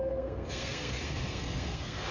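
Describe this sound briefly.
New York City subway train standing in a station: the last note of its falling two-tone door chime.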